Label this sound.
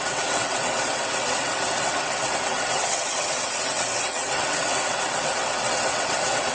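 belt sander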